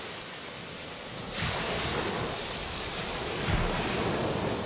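Ocean waves surging and breaking on the shore. A wave crashes about one and a half seconds in, and another peaks around four seconds in.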